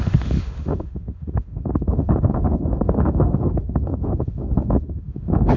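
Wind buffeting the microphone: an uneven, gusty low rush with quick flutters, steady in level.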